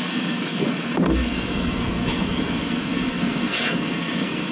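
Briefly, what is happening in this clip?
Handling knocks on the kayak's plastic deck as a cordless drill is picked up to drive a screw.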